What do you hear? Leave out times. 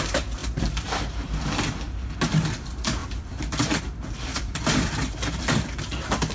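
Cardboard wrapping and brown packing tape being cut and pulled apart by hand: irregular crackling, scraping and tearing with sharp ticks throughout.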